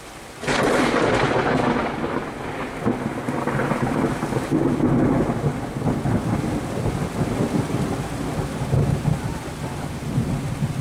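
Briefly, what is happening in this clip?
Thunderstorm heard from inside a car: a steady rain hiss.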